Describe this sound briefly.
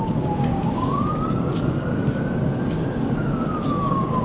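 An emergency-vehicle siren wailing.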